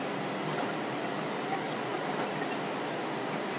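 Computer mouse button double-clicked twice, once just under a second in and again about two and a half seconds in, over a faint steady hiss.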